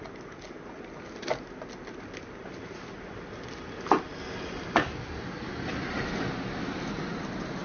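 Unboxing handling sounds: plastic packaging crinkling and rustling, with three sharp knocks as the siren amplifier and its parts are lifted out and set down. A steady background hum runs underneath.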